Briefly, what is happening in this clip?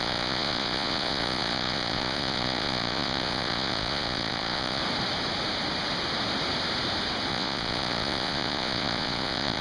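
Whitewater rapids rushing steadily down a concrete artificial slalom channel, an even, unbroken roar of turbulent water.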